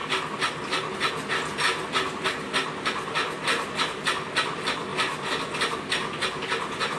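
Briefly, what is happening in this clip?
Pomeranian puppy chewing dry kibble.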